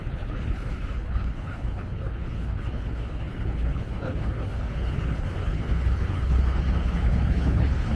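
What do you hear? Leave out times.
City street traffic.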